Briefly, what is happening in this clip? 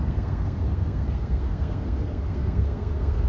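Inside a 2020 New Flyer XN35 transit bus under way: the low rumble of its Cummins Westport L9N natural-gas engine mixed with road noise.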